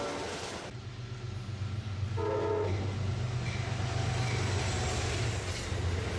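Passenger train passing, its horn sounding a chord: a long blast ending about half a second in and a short blast about two and a half seconds in, over the low rumble and rail noise of the passing cars.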